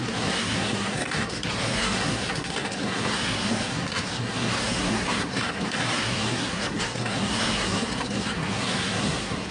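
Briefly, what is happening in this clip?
Concrete mixer running with wet concrete churning in the drum: a steady gritty rushing with frequent sharp clicks of stone, over a faint steady low motor hum.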